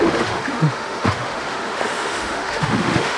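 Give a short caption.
A hooked yamú thrashing and splashing at the water's surface as it is pulled to the bank, in irregular bursts over the steady rush of river water.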